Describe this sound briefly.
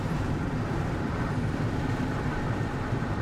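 Steady road noise inside a car cruising at highway speed: a low rumble of tyres on pavement and the engine.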